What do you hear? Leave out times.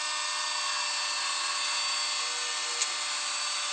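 WoodKing FB 20 horizontal band sawmill running steadily and cutting through a squared timber block, held tones over a wide hiss.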